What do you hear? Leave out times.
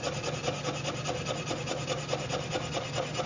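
Kitchen knife chopping carrot matchsticks into a fine dice (brunoise) on a cutting board.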